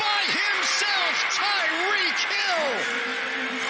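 Stadium crowd din with loud, excited voices over it, the crowd reacting to a touchdown catch.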